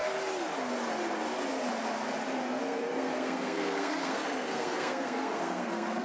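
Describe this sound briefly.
Several 410 sprint cars' 410 cubic-inch V8 engines running hard on a dirt oval. Their pitch rises and falls again and again as the cars lap the track, with several engines overlapping.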